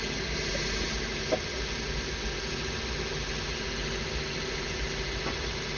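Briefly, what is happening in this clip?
A steady machine hum and hiss from running workshop machinery.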